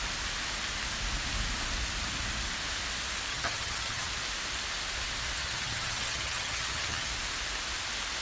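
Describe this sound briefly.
Steady rain falling, an even hiss.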